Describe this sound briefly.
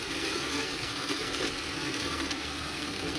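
N-scale model freight train rolling along the track.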